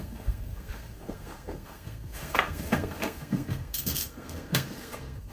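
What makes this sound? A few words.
person moving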